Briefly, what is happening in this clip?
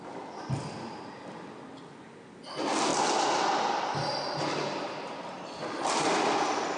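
Racquetball rally: the rubber ball is struck hard by racquets and smacks off the court walls, several loud hits with echoing ringing after each.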